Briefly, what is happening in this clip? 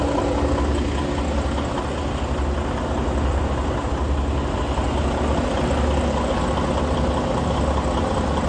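A truck's diesel engine idling steadily: a constant low rumble with a steady hum, heard from inside the cab.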